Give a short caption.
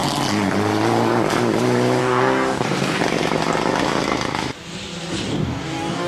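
Rally car engines accelerating hard, revs climbing in rising sweeps: first a Mitsubishi Lancer Evolution rally car pulling away out of a bend.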